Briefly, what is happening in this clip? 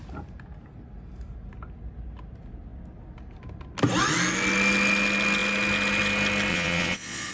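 Ryobi 18V cordless mitre saw with a carbide-tipped metal-cutting blade: a few handling knocks.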